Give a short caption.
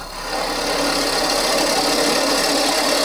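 A turning tool cutting wood on a running lathe.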